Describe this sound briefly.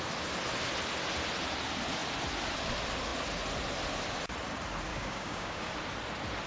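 Steady rush of a waterfall cascading down rock ledges into a pool.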